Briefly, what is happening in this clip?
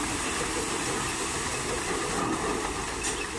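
A bull-driven Persian wheel turning fast over a well: a steady hiss with the clatter of its gearing and a few sharp knocks.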